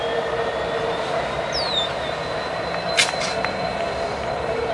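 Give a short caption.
Two CN diesel-electric locomotives running light, passing: a steady engine drone with rolling wheel and rail noise and a faint high whine.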